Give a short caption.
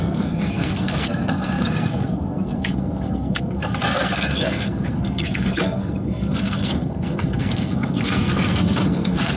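Steady low hum inside a parked car's cabin, with scattered light rustles and clicks of paper food wrappers being handled while eating.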